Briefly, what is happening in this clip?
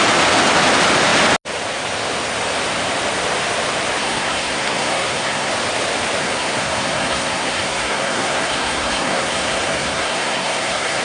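Water rushing over a stone river weir and through rocky rapids, a steady loud rush.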